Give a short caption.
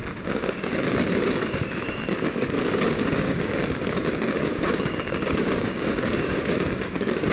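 Aerial fireworks display: a dense barrage of shells bursting, with rapid overlapping bangs and crackling and a few faint whistles.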